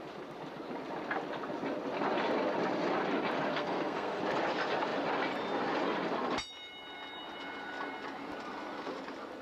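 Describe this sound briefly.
Electric streetcar running along its rails.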